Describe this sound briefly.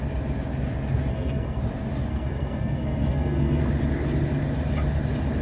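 An engine idling steadily with a low hum.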